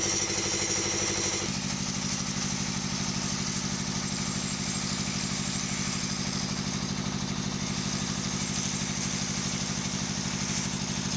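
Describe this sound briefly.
A steady engine drone mixed with an electric flexible-shaft grinder running, grinding inside an excavator's steel pin bore.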